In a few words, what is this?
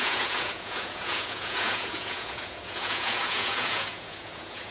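frying pan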